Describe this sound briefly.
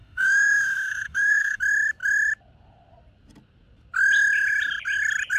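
Black-throated laughingthrushes calling.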